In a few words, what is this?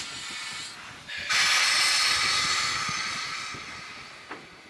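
steam locomotive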